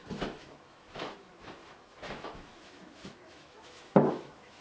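Footsteps and handling noises on a carpeted floor: a few soft thuds and rustles, then one sharper knock about four seconds in as a cloth is picked up.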